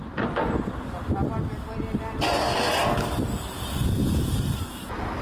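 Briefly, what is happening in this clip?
City street sound: traffic running steadily.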